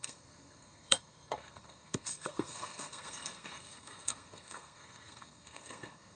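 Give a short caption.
Birch logs knocking against each other as they are handled and set onto a log wall.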